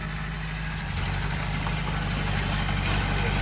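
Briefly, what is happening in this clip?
Komatsu D20P bulldozer's diesel engine running under varying load, its note shifting up and down several times.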